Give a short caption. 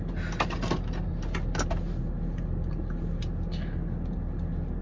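Steady low hum of a parked car running, heard from inside the cabin. Now and then small clicks and brief rustles of tweezers and makeup being handled close by.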